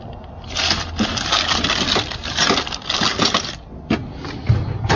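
Rummaging through a metal tool-chest drawer: tools, small hardware and a plastic bag of parts clattering and rattling in quick clusters, then a drawer sliding with a low thump near the end.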